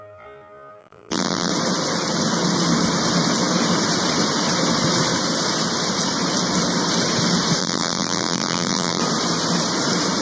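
Steady rushing hiss like white noise, switched on suddenly about a second in and held at one even level. It does not rise or fall with the foam, so it is a noise effect laid over the eruption rather than the fizz of the reaction itself.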